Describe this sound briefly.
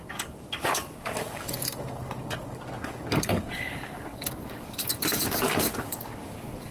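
Metal trailer-hitch hardware being handled.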